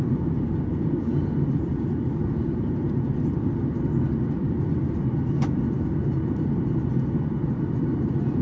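Steady cabin noise inside a Boeing 737 MAX 8 airliner: a constant low rumble of airflow and its CFM LEAP-1B engines. A single sharp click sounds a little past the middle.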